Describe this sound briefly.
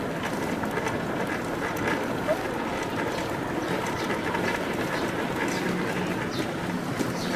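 City street traffic: a steady rumble of passing vehicles.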